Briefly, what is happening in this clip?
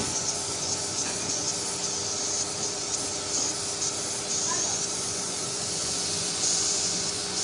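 Compressed-air paint spray gun hissing as it sprays enamel undercoat. The hiss swells and drops as the trigger is pulled and eased, over a steady hum.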